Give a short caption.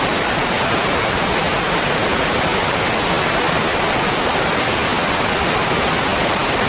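Stream water cascading over boulders in a small waterfall: a steady, unbroken rush.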